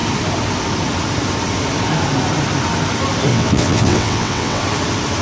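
Steady machinery noise of a running factory food-processing line, with a short burst of knocks about three and a half seconds in.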